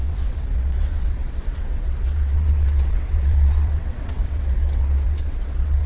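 A low outdoor rumble that wavers in level throughout, with a few faint ticks over it.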